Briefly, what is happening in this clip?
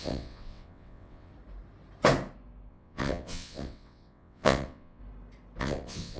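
Thompson drop table's pelvic section snapping down under a chiropractor's quick thrusts on the lower back.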